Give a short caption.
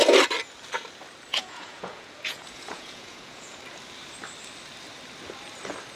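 A metal spatula stirring chopped jackfruit in a steel pot over a wood fire, scraping and knocking against the pot with small clicks.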